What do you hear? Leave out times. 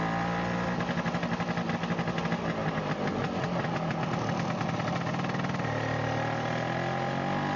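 Vespa PX scooter's two-stroke single-cylinder engine running under way.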